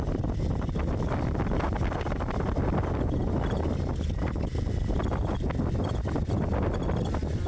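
Loud wind buffeting the microphone: a dense, low rumble that flutters unevenly throughout.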